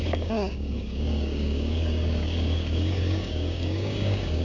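Honda CRF150L's air-cooled single-cylinder four-stroke engine running steadily under load as the dirt bike is ridden along a rutted dirt trail.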